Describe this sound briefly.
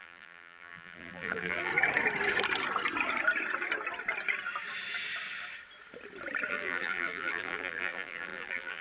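Scuba diver breathing through an open-circuit regulator underwater.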